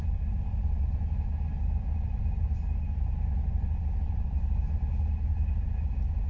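Steady low rumble of a passenger train running, heard from inside the carriage, with a faint steady whine above it.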